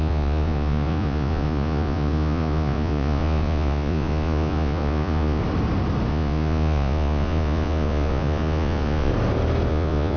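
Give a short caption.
KTM 1290 Super Adventure's V-twin engine pulling along the road, its pitch rising and falling with the throttle through the bends, under a heavy rush of wind on the microphone.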